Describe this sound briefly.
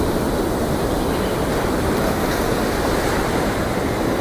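Steady rush of ocean surf breaking and washing up the beach, with wind buffeting the microphone.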